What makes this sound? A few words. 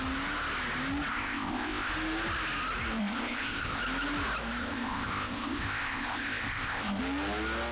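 car engine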